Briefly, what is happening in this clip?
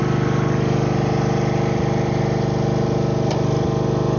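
Craftsman T1200 lawn tractor's engine running steadily while driving and mowing.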